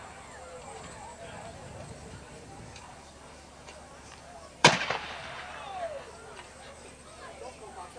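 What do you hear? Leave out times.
Ceremonial gun salute fired by a firing detail.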